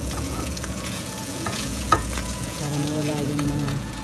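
Hot nonstick frying pan sizzling as an oiled paper towel is rubbed around it, greasing it between pancakes, with light scraping and small clicks and one sharper click about two seconds in.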